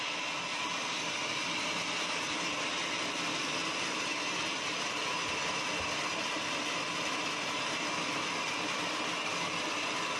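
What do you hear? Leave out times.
Band sawmill running steadily, its blade ripping lengthwise through a teak beam.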